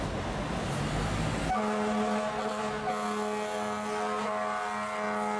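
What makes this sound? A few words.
air horn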